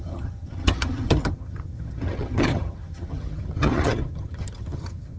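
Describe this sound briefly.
Steady low rumble of a train carriage interior.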